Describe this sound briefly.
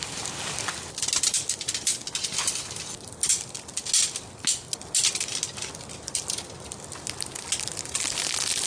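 Tarp-and-tent pitching in sleety snow.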